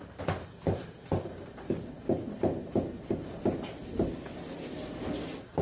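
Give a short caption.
Cleaver chopping enoki and king oyster mushrooms on a plastic cutting board.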